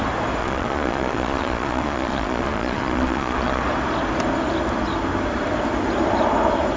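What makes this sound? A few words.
helicopter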